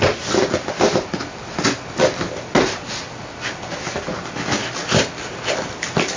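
Scissors cutting and scraping along the packing-tape seam of a cardboard box: irregular scratches and rustles with a few sharper clicks.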